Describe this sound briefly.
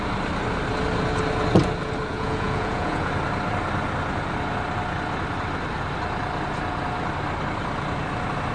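MAN 18.430 truck's diesel engine idling steadily.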